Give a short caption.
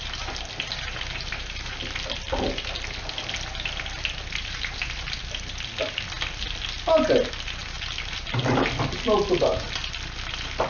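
Breaded chicken pieces shallow-frying in hot oil in a pan: a steady crackling sizzle with fine pops.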